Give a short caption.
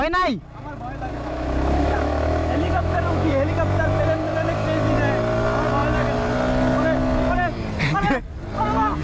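Yamaha sport motorcycle's engine pulling away and running in low gear, revs rising and falling.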